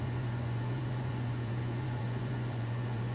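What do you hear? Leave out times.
Steady low electrical hum over a faint hiss.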